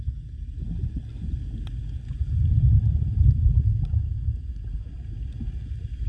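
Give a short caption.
Water noise heard through an underwater camera.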